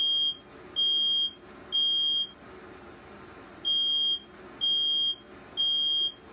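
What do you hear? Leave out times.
Smoke alarm beeping in the temporal-three pattern.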